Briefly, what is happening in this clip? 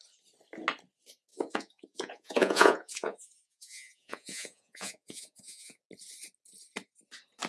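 Irregular clicks, taps and rustles of a makeup container and tools being handled, as a container of loose setting powder is opened and powder is loaded onto a makeup sponge.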